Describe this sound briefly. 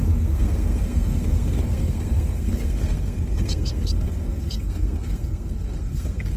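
Car interior noise while driving slowly downhill: a steady low engine and road rumble.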